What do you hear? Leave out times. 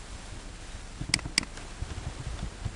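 Computer mouse clicking and keyboard keys tapping while code is edited.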